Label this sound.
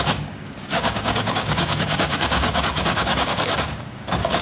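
grater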